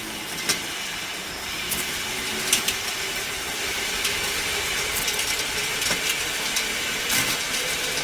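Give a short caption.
Homemade motorised rail cart running along railway track: a steady rolling and motor noise with a faint steady whine, broken by a few short, sharp knocks.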